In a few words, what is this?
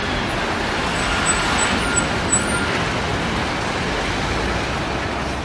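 traffic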